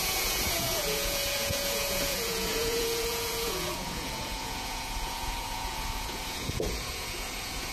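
Small LEGO electric motor turning a train turntable: a faint whine that steps down in pitch a few times, then stops about three and a half seconds in. A single sharp click comes near the end.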